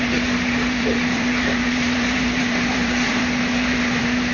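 Steady room tone: a constant low hum with an even hiss behind it, unchanging and without distinct events.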